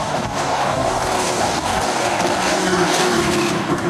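Quad ATV engine running with a steady note as the four-wheeler drives up close.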